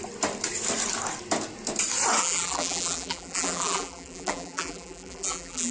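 Steel spatula stirring a thin, soupy potato curry in a steel kadhai: wet sloshing with repeated clinks and scrapes of metal against the pan.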